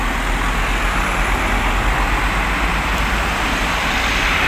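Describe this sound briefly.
Steady road traffic noise: engines and tyres of passing vehicles.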